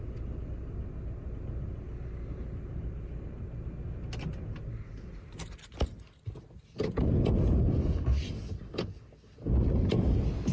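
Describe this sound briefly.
Steady low hum inside a car cabin with scattered clicks and knocks from the camera being handled against the interior trim.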